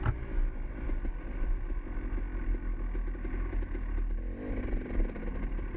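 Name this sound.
dirt bike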